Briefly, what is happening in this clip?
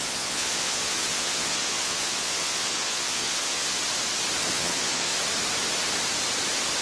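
Freefall wind noise on a skydiver's camera microphone.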